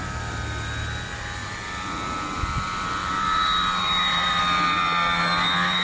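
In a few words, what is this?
RC plane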